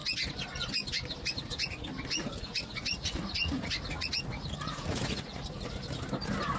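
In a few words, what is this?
canary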